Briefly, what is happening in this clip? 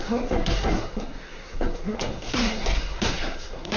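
High-heeled shoes clicking and stomping on a hardwood floor in quick, irregular footwork, with heavier thuds among the clicks.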